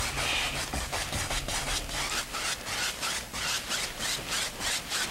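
A two-inch brush scrubbing wet oil paint on a canvas in quick crisscross strokes, about three a second: titanium white being blended into the dark sky.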